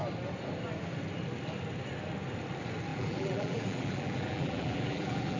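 Steady low hum and rumble of outdoor background noise, with faint distant voices.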